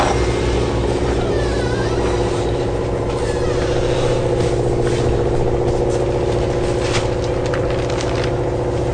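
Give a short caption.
A steady machine hum with several fixed pitches, with scattered clicks and small scrapes of a brush and a plastic paint tray being handled.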